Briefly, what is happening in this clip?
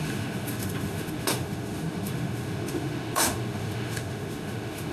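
Metal spatula clinking and scraping against an aluminium wok while stirring chunks of pork belly, about ten sharp clinks spread out irregularly, a few coming in quick succession.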